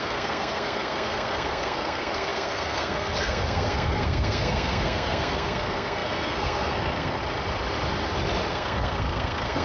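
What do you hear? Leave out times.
Heavy truck's diesel engine idling steadily.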